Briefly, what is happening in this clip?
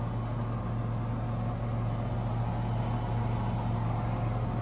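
The John Deere 8320R tractor's 9.0-litre six-cylinder diesel engine idling with a steady low hum.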